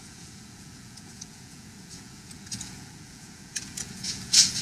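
Car engine idling steadily, heard from inside the cabin, with a few short crisp noises in the second half, the loudest about four and a half seconds in.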